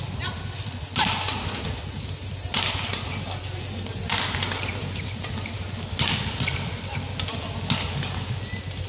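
Badminton rackets striking the shuttlecock during a doubles rally: three sharp hits about a second and a half apart, then several softer, quicker hits after about six seconds, over a low steady hum.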